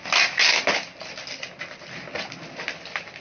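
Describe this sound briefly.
Plastic courier packaging and taped paper wrapping being cut with scissors and torn and crinkled by hand, in irregular rustling bursts with a few louder tearing rips.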